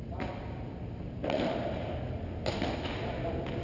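A padel ball being hit during a rally: one sharp pop of ball on racket about one and a half seconds in, with a few fainter knocks, over a steady low hum.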